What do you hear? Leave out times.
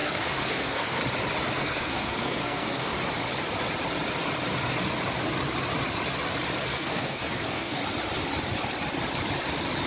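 Hailstorm: hail and heavy rain pouring down in a steady, dense rush.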